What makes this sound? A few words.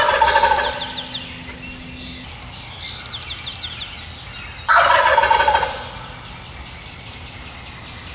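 wild turkey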